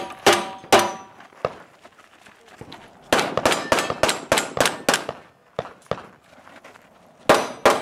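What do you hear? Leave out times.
Steel targets ringing as they are hit in rapid strings.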